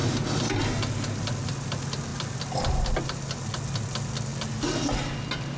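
Air fryer basket drawn out with a sharp clack about half a second in. A run of quick, even ticks follows, typical of the fryer's mechanical timer dial, and a few more clacks of the basket and handle come near the end, over a steady low hum.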